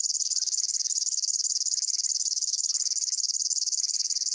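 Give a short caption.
River warbler singing its long, even, high-pitched reel.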